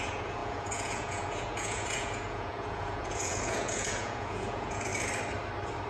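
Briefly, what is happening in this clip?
Scissors cutting.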